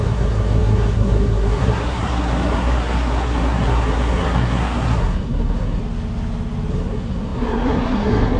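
Heavy diesel engine of a log truck running steadily, a continuous low hum whose tone shifts abruptly a few times.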